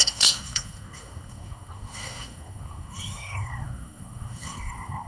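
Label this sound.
kitten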